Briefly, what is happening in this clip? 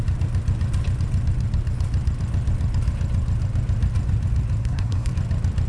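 Small antique John Deere tractor's engine running steadily at low speed with a quick, even beat as the tractor drives slowly.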